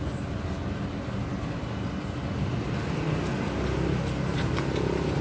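A steady low engine hum, as of a motor vehicle running, with a few light taps in the second half.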